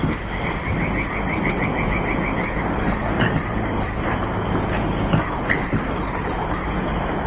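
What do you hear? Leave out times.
Crickets chirping in an even, repeating pulse over a low hum and steady background hiss.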